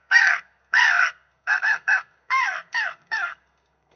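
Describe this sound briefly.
Hand-held crow call blown by mouth, imitating crow caws: three long, drawn-out caws.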